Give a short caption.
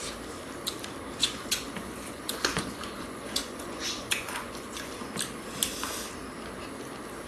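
Two people eating chicken curry and rice with their fingers: chewing with irregular sharp mouth smacks and clicks.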